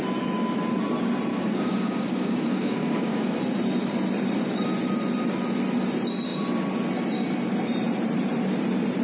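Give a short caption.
Passenger coaches of the KA Taksaka train rolling slowly past on the rails, making a steady, even rumble. Short, thin wheel squeals come and go throughout.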